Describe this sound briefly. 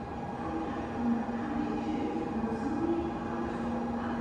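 700 series Rail Star Shinkansen train standing at the platform with its onboard equipment running.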